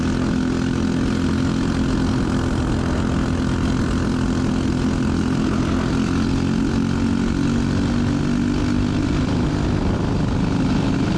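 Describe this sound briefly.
Briggs & Stratton LO206 single-cylinder four-stroke kart engine running at racing speed, heard from onboard the kart.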